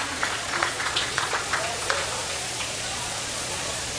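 Gym crowd chatter during a stoppage in a basketball game, with scattered short sharp sounds over a steady low hum.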